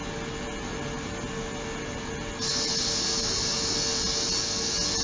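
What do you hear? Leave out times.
Ultrasonic cleaning tank running.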